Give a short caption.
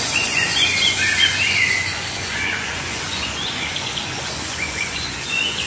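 Small birds chirping in short calls over a steady background hiss.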